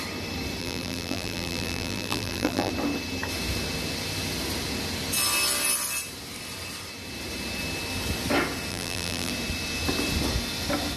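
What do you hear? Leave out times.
Sliding table panel saw running with a steady hum while pieces of wood are cut on it. There are four short cuts, each a brief rise into a harsher, higher noise, with clicks and knocks from the boards being set against the fence and table between them.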